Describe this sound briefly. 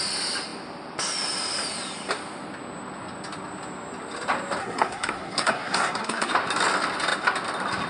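Gabion mesh edge-winding machine running, winding the border wire onto hexagonal wire mesh.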